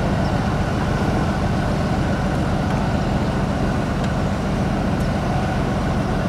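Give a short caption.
Heavy diesel engine of a military recovery vehicle idling steadily: a low, even hum that neither rises nor falls.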